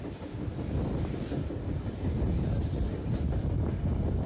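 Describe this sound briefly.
Wind buffeting the microphone at an open carriage window, over the low rumble of the train running on the rails.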